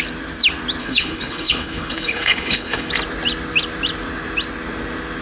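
A newly hatched chick peeping: a rapid series of high, falling peeps, several a second, loud at first, then fainter and more spaced out after about two seconds before dying away.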